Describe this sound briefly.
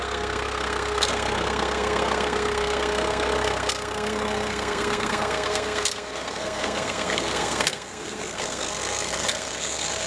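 1939 Fordson N tractor's four-cylinder engine running steadily under load as it pulls a reaper-binder through oats, with the binder's mechanism clattering.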